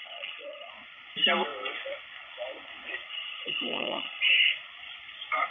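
CB radio reception through a DSP SDR receiver's speaker on the 11-metre band in upper sideband: steady static with faint, broken fragments of distant operators' voices as the receiver is tuned from one channel to the next. The audio is narrow, with no top end above a thin band.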